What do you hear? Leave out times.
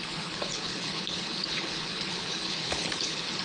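Crinkle-cut carrot and potato slices sizzling in hot oil in a frying pan as they brown, with scattered pops and clicks as pieces are dropped in and the oil spits.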